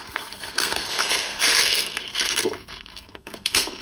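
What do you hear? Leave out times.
Pressed eyeshadow powder being scraped and crumbled out of a plastic toy makeup palette: a metal pick scratching at the pans, dry crackle of crumbling powder and small plastic clicks.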